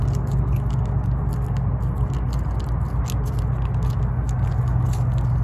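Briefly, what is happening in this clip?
A spoon stirring and scraping watery instant mac and cheese, with many small wet clicks and scrapes, over a steady low hum.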